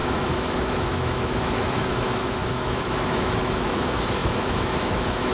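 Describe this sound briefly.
BMW K1100LT's four-cylinder engine running steadily under way.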